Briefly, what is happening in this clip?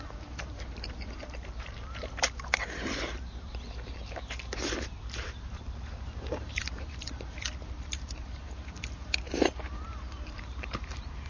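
Close-up chewing and biting as a man eats rice noodles in curry with chicken and raw vegetables.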